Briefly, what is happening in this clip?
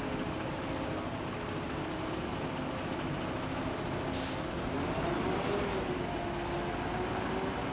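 Busy city street traffic: buses, trucks and cars running past, with a steady engine hum throughout.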